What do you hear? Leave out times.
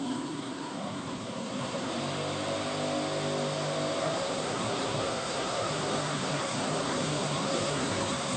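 Modified pulling tractor's multiple supercharged engines at full throttle under load, the pitch climbing through the pull.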